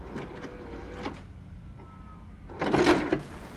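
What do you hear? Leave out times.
A low steady hum with a series of separate mechanical clicks and clunks.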